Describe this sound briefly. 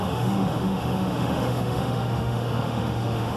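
Interior sound of a Gillig low-floor bus under way, its Cummins ISL9 diesel engine running steadily with a low hum.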